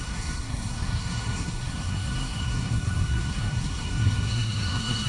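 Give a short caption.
Electric scale RC helicopter (Minicopter Heli-Baby, Plettenberg motor, 1.12 m two-blade rotor) running: a steady whine of motor and gears over the low beat of the rotor.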